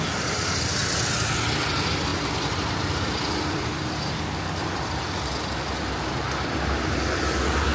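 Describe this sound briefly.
Steady street traffic with several vehicles passing.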